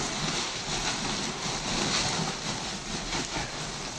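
Woven plastic feed sack rustling and dry feed being scooped out of it into a metal bucket by hand, a steady scraping rustle.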